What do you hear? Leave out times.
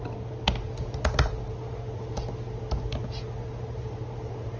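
Typing on a computer keyboard: scattered, irregular key clicks over a faint steady hum, as in typing a web search.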